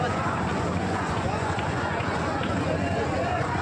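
Crowd chatter: many voices talking and calling over each other at once, at a steady level.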